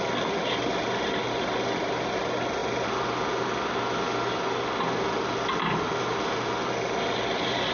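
A 16mm film projector running, its mechanism giving a steady whirring clatter, with a brief knock about five and a half seconds in.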